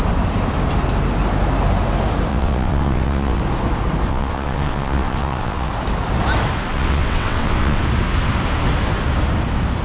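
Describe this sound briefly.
Road traffic at a roundabout, a steady rumble of cars and trucks passing.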